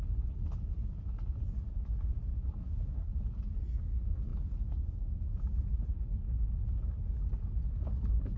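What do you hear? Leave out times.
A vehicle on the move.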